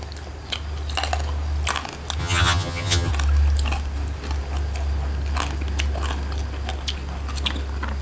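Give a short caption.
Close-up chewing and biting of crisp food, with scattered sharp crunches, over a steady low rumble.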